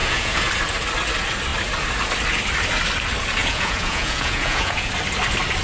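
Steady rush of running water, with a couple of short clicks about one second and four and a half seconds in.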